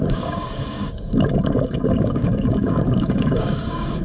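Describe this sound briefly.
Scuba regulator breathing, close to the camera.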